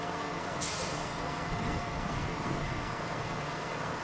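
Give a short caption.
Diesel engine of a mobile crane running steadily under load as it hoists a heavy tank.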